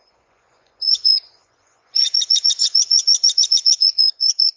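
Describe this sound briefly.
Swallow-winged puffbird (Chelidoptera tenebrosa) singing.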